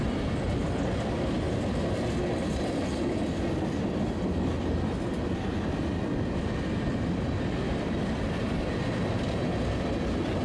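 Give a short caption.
Freight cars of a mixed freight train rolling past close by: a steady rumble and rattle of steel wheels on the rails.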